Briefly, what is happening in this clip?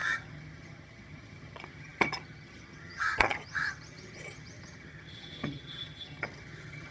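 Birds calling in groups of short repeated calls, with a few sharp clicks in between.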